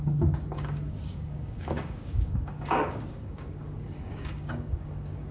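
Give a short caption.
Scattered soft knocks, clicks and steps from a door and someone walking into a room, over a steady low hum.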